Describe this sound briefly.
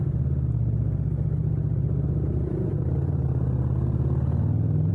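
Yamaha MT-07's 689 cc parallel-twin engine heard from the rider's seat, running at low revs.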